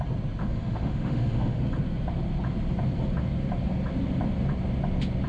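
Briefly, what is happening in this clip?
Heavy truck under way: a steady low engine and road noise with frequent clattering rattles.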